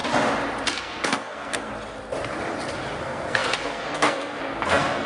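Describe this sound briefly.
Skateboard on a smooth concrete parking-garage floor: wheels rolling, broken by many sharp pops, board clacks and landings from flat-ground tricks.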